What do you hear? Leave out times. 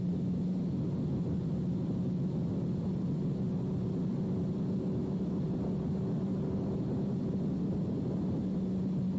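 2006 Suzuki GSX-R1000 inline-four engine running through a full carbon/titanium Yoshimura exhaust, at a steady cruise.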